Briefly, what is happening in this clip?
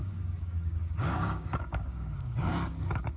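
Brabus Rocket 900's twin-turbo V8 revved repeatedly while standing still: about a dozen quick throttle blips, each with crackles and pops from the quad exhaust as the revs fall back.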